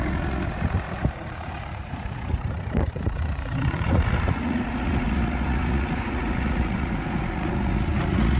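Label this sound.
backhoe loader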